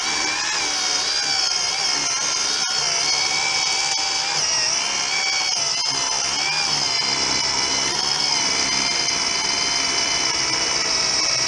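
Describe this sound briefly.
Worx WG322 20V cordless electric chainsaw with a 10-inch bar cutting through a thick log of hard, solid wood: a steady high motor-and-chain whine whose pitch wavers and dips as the chain bites.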